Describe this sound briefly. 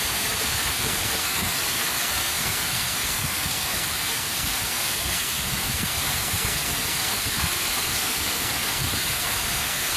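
Waterfall spilling down a rock face, heard from behind the falling water: a steady hiss of spray and drops splashing into the pool and onto the rocks, with a few sharper splashes from drops landing close by.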